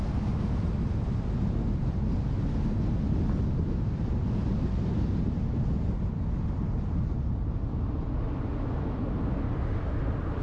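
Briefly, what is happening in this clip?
Steady rush of wind on the microphone with road and engine noise from a car driving along, heavy in the low end and unchanging in level.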